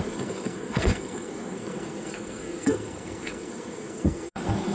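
Honeybees buzzing steadily over an opened hive full of a freshly hived swarm, with a few sharp clicks and knocks, the loudest about two and a half seconds in.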